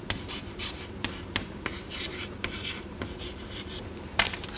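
Chalk writing on a chalkboard: a series of faint, short scratching and tapping strokes as a word is written out, with one sharper tap about four and a half seconds in.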